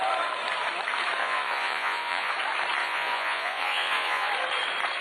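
Spectator crowd clapping steadily, with a few voices calling out over the applause.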